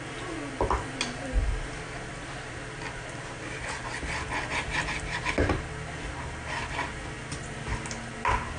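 A long kitchen knife cutting raw pork on a plastic cutting board: quiet slicing strokes broken by several sharp knocks of the blade against the board, the loudest about five and a half and eight and a half seconds in.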